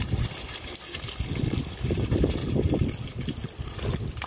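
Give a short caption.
Water running hard and splashing into a container as live crabs are washed off.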